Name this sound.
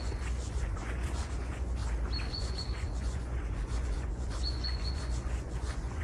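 bird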